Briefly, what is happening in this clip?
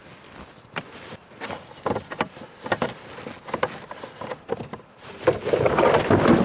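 Scattered clicks and knocks of straps and fittings on a vehicle-mounted side awning being undone.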